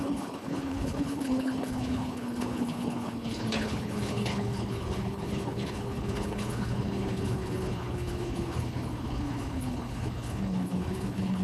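Street traffic and road noise heard from a moving electric motorcycle, with a whine that slowly falls in pitch over several seconds, then a short steady tone near the end.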